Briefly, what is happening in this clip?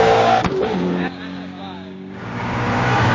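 Hennessey Venom F5's twin-turbo V8 running hard at speed, its pitch climbing as it pulls.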